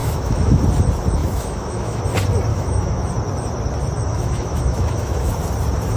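Crickets chirring steadily over a low rumble, with two faint knocks, one at the start and another about two and a half seconds in.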